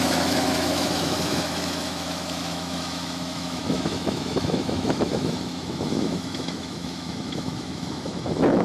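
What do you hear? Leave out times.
2003 Fendt 712 Vario tractor's six-cylinder diesel running steadily under load while pulling a tillage tool.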